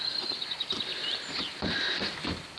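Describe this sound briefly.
Wooden beehive frames knocking and clattering as they are handled and set down in a truck bed: a string of light, separate knocks.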